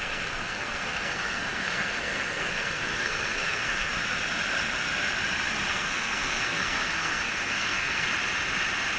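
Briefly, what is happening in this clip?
Shallow rocky stream rushing over stones and small cascades: a steady hiss of running water.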